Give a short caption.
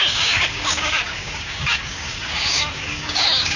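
Birds calling over and over.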